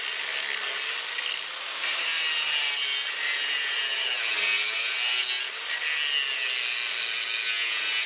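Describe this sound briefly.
Corded DeWalt angle grinder with a cut-off wheel cutting into the rusty steel of a pickup truck's frame.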